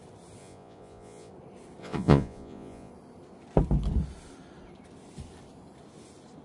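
Two short clattering knocks of a hard plastic EVAP charcoal canister housing being handled and knocked against the work surface while its loose charcoal is emptied out, about a second and a half apart, with a faint tap near the end.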